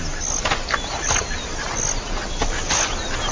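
Bush ambience: a short high chirp repeats roughly every second, with a few faint bird calls. A spotted hyena's low drawn-out groan fades just after the start, and another begins near the end, as the cub makes its appeasing approach to the adult female.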